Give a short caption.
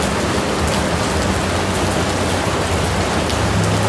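Steady rain falling, with fine scattered drop taps throughout.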